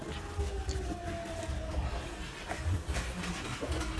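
Close-miked eating sounds: a mouth chewing rice and fish curry, with irregular low rumbling bursts and small wet clicks, and fingers mixing rice on a brass plate.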